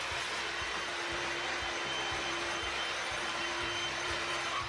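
Philips PowerPro Duo FC6168 cordless stick vacuum cleaner running steadily on its max setting: a constant rush of air with a steady whine, its floor nozzle pushed over floor tiles.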